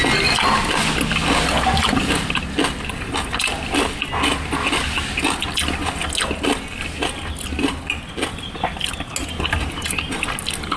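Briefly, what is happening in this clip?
Close-up chewing of satay meat.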